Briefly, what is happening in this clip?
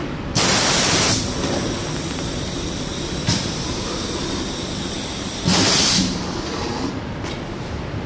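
Pneumatic press of a high-frequency PVC blister sealing machine cycling.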